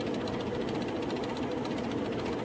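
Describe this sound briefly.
Ground cattle feed streaming from an overhead spout into a plastic bucket, a steady, fast rattling hiss.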